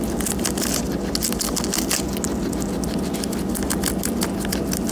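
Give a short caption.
Guinea pig chewing crisp romaine lettuce: quick runs of crunchy bites that come in several bursts with pauses between them.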